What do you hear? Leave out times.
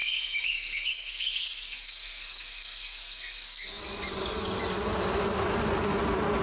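Insects chirring: a steady, rapidly pulsing high chirr with scattered clusters of short rising chirps.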